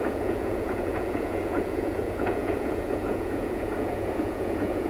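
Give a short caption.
CFR class 060-DA (LDE2100) Sulzer diesel-electric locomotive approaching with a freight train.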